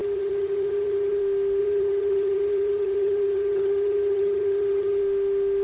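A steady, pure, mid-pitched test tone from the Pye 39HC receiver's loudspeaker: the signal generator's modulated 455 kHz signal getting through on the AM band, the signal the 455 kHz trap is meant to knock down.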